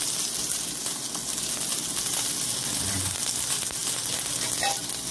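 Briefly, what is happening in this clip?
Ribeye steak sizzling in a cast-iron skillet, a steady hiss.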